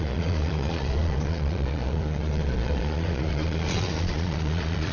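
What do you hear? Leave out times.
Norfolk Southern freight train of empty well cars rolling past: a steady rumble of wheels on rails.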